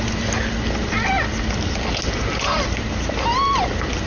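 Newborn kittens mewing: three short, high, thin calls about a second apart, the last one longer. A couple of small clicks come about two seconds in.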